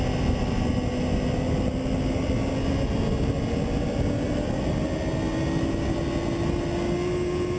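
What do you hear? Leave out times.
Sport motorcycle riding at speed.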